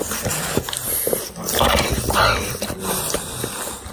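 English bulldog breathing heavily and making low noises while gripping a rubber ball in its jaws during tug of war.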